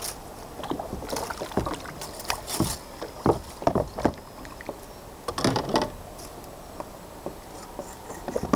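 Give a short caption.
Water splashing and lapping around a plastic kayak, with a handful of sharp knocks and bumps of gear against the hollow hull.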